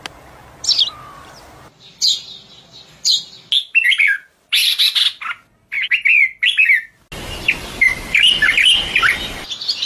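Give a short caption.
Wild birds chirping and calling: many short whistled chirps and quick falling notes, in several clips joined with abrupt cuts, over faint outdoor background noise.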